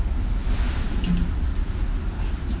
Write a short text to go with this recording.
bauplane an renovierter häuserfassade im wind, nachmittags, soundmap nrw: social ambiences, topographic field recordings